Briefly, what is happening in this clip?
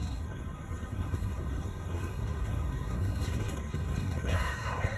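Busy city road traffic heard from a moving vehicle: a steady low rumble of engines and tyres.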